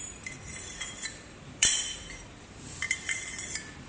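Black metal tubes of a foldable pull-up station clinking against each other and the tile floor as they are handled: a series of sharp metallic clinks with a short ring, the loudest about two seconds in.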